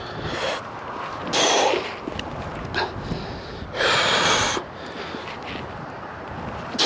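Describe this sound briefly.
A man breathing hard in heavy puffs and gasps from the strain of levering a large root out of the ground.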